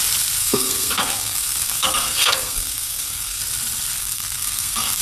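Sausage patties sizzling on the steel plate of a Blackstone 28-inch griddle, while a metal spatula scrapes and knocks against the griddle a few times as patties are slid across it. The sharpest scrape comes about two and a half seconds in.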